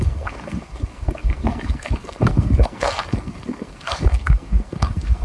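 Small lake waves lapping and splashing irregularly against the shore, with wind rumbling on the microphone.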